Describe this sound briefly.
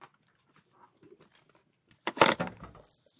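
Kittens scuffling and play-fighting.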